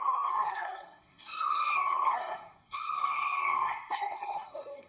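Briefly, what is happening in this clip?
Puppy howling: a few short whining yelps.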